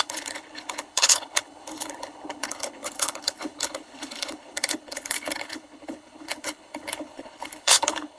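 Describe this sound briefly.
Irregular metallic clinks and taps of a spanner and a steel bearing separator and puller being fitted and tightened around a crankcase bearing held in a vise, with a few sharper knocks among them.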